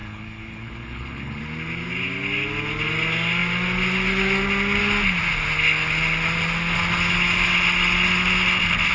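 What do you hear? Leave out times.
A vehicle engine pulling up through the gears.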